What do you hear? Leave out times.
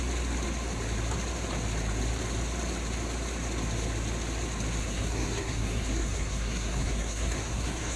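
Fast, muddy stream water rushing over rocks.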